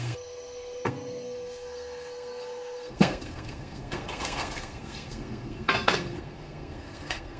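Kitchen dishes and utensils clattering, with a few sharp knocks; the loudest comes about three seconds in. A steady hum runs under the first three seconds.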